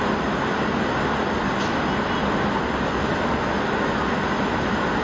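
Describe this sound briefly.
Steady, even background noise with no distinct events: a constant rushing hiss that neither rises nor falls.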